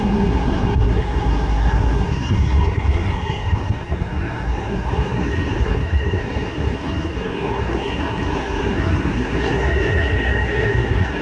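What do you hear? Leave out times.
Autocar ACX natural-gas garbage truck with an Amrep automated side-loader working at the curb.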